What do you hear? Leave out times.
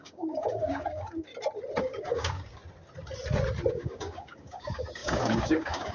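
A loft of domestic pigeons cooing together, many low overlapping coos.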